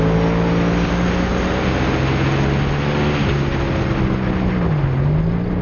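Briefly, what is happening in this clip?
Motorcycle engine heard from onboard at speed with wind rushing over the microphone.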